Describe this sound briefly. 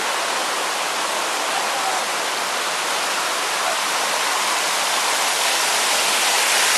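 Creek water rushing steadily over rock ledges, a continuous rush of white-water noise.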